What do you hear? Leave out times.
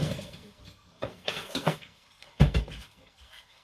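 Fresh sweet corn husks being torn and rustled by hand, in scattered short crackling bursts.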